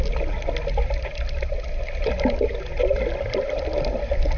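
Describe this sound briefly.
Muffled water noise heard underwater: gurgling and sloshing over a steady low rumble, with many small clicks scattered throughout.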